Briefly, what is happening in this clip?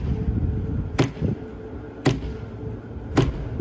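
Woodworking machinery running with a steady hum.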